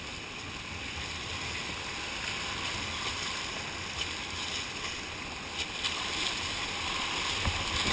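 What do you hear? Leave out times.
Whitewater rushing around a kayak running a rapid, with paddle strokes and waves splashing against the boat.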